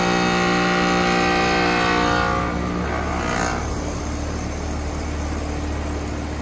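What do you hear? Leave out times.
Heat pump outdoor unit changing over in its defrost cycle. A steady compressor hum runs throughout.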